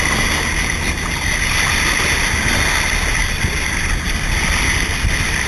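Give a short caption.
Wind rumbling on the microphone.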